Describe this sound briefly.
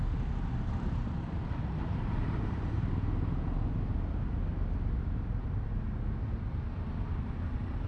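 Street traffic: a steady wash of passing cars.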